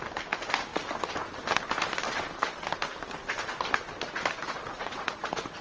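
Rain falling steadily: a constant hiss dotted with many sharp, irregular drop impacts.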